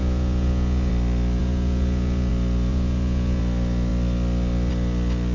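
Steady electrical mains hum, a low buzz with many evenly spaced overtones. A few faint clicks come near the end.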